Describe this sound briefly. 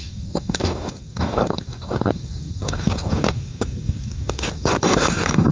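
Wood campfire crackling, with scattered sharp pops.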